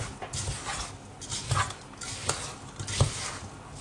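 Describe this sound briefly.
A thick muesli-bar mixture of oats, ground nuts, melted coconut fat and cocoa being stirred in a bowl.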